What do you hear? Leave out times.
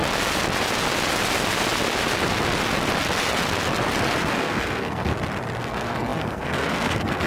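Wind buffeting the microphone over the rush of water along a moving boat.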